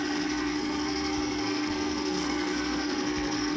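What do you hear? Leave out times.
Mambo kitchen robot's motor running steadily with its lid on, mixing in the steel jug: a constant hum with a high whine over it.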